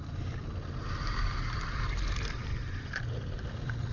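Open-air ambience on a saltwater fishing pier: a steady low rumble with a soft hiss about a second in, and two small clicks near the end.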